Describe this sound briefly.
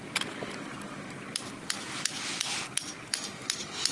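A metal pick digging and chipping at crumbly rock around an embedded crystal.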